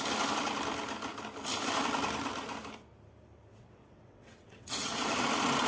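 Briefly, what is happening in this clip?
Gulab sewing machine stitching pintucks.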